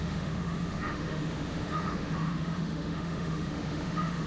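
Sightseeing boat's engine running steadily under way: a constant low drone.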